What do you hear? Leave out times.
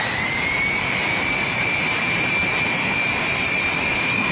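Jet turbine engine spooling up.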